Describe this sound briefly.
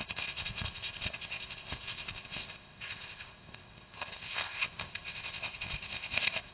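Card stock being handled and shuffled on the table, with a bone folder rubbing and scraping across the card.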